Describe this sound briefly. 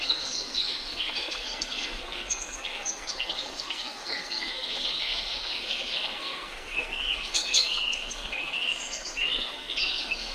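Birdsong: many small birds chirping and trilling at once, a continuous busy chorus.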